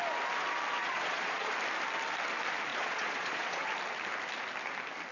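Audience applauding, the clapping fading steadily toward the end.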